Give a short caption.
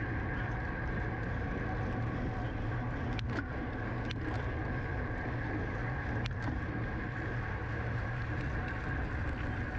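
Steady rush of wind over the microphone of a camera riding along on a bicycle in a race, with road and drivetrain noise and a few sharp clicks.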